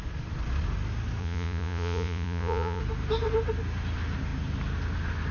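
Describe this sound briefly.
Off-road vehicle's engine running steadily at low revs, its pitch rising and falling as the throttle changes, with a few brief sharper sounds here and there.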